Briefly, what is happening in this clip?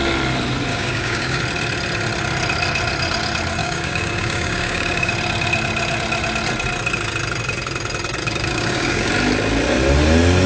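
1987 Johnson 4 hp twin-cylinder two-stroke outboard motor running in a test tank.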